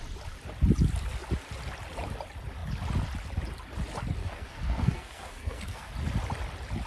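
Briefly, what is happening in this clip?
Footsteps while walking along a riverbank.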